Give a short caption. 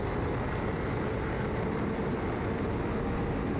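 Supercharged Kawasaki Ninja H2 inline-four running at full speed, above 300 km/h, heard from the rider's seat: a steady engine note under loud wind rush.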